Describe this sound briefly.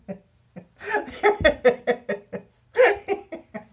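A woman laughing hard in repeated bursts of giggles.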